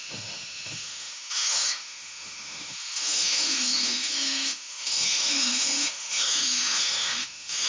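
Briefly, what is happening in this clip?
Angle grinder cutting at the steel rim of a rusty fan housing to free the wire guard, in a series of short cuts, its pitch sagging as the disc bites into the metal.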